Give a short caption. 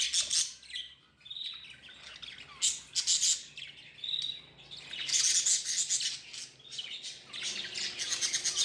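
Several caged small birds, budgerigars among them, chattering and chirping.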